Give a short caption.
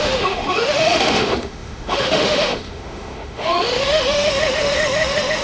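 Electric motor and gear drive of a 1/10-scale RC rock crawler whining as it climbs a dirt slope, the pitch wavering with the throttle.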